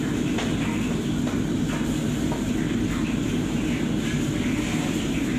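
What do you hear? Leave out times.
Steady loud roar of a commercial kitchen's gas wok burners and extraction hood running continuously, with faint clinks of wok utensils over it.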